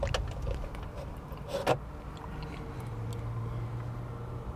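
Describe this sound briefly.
Steady low car rumble heard inside the cabin.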